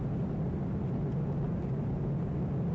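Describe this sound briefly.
Airliner cabin noise heard from a window seat in flight: the jet engines and rushing airflow make a loud, steady, low rumble.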